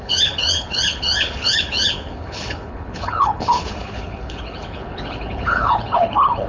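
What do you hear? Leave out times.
Australian magpie warbling in several bursts of varied, bubbling notes.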